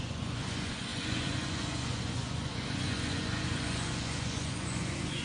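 Steady low rumble with a faint hum that wavers slightly in pitch from about a second in, like a motor vehicle running at a distance.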